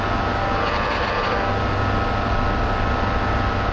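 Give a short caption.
Ex-Cell-O Model 602 vertical milling machine running: a steady motor hum with a constant whine from the spindle drive.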